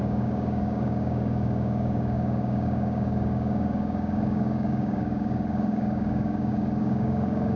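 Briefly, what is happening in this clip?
Piper Cherokee's piston engine and propeller running steadily, heard from inside the cabin, on a landing approach.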